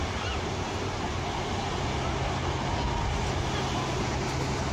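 Steady wash of sea and wind noise with a low, even hum underneath.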